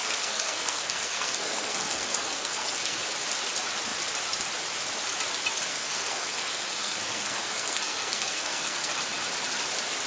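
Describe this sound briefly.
Rain falling steadily: an even hiss with many small ticks of single drops.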